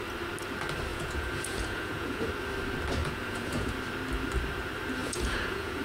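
A handful of faint, scattered computer keyboard keystrokes over near-silent room tone, as single characters are typed into code.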